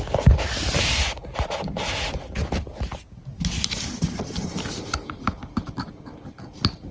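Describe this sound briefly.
Cable plugs and an adapter being handled: scattered plastic clicks and taps with rubbing and rustling.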